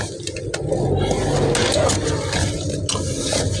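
Low running noise inside a car's cabin as the car is manoeuvred slowly into a parking bay, with a few light clicks spread through it.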